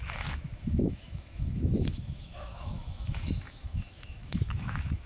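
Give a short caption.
Footsteps and camera-handling noise.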